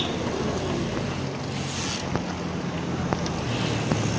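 Outdoor road noise among riding cyclists, with the steady hum of a car engine coming up behind the group and growing louder near the end. A few brief high chirps sound right at the start.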